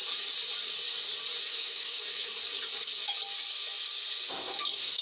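Spice masala with a little water sizzling steadily in an aluminium pressure cooker as it is stirred. Near the end a metal ladle scrapes and clinks against the side of the pot.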